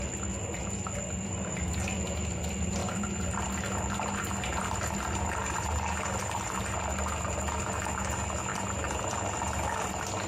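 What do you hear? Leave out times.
Red lemon-pickle syrup pouring from a pressure-cooker pot into a pan, with a steady fizzing, bubbling crackle as the thick syrup froths.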